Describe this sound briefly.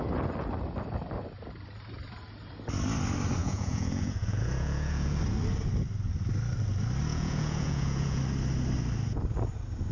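Dirt bike engines running and revving.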